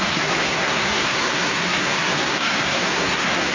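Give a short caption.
Setrock Creek Falls cascading down a rock face into a shallow rocky creek.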